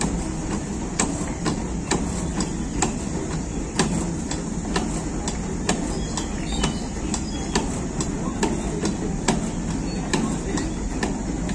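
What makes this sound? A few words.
exercise machine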